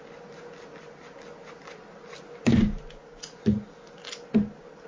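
A small precision screwdriver backs out the side-plate screws of a fishing reel, with faint small clicks. About halfway through there is a sharp knock, then two softer knocks about a second apart, as the screwdriver and loosened screws are put down on the work surface.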